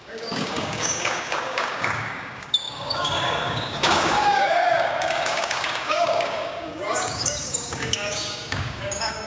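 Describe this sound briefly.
Basketball bouncing on a hardwood gym floor during play, with players' voices calling out across a large gymnasium.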